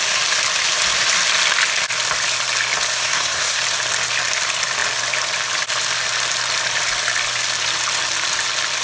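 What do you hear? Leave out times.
Tofu cubes frying in hot oil in a pan.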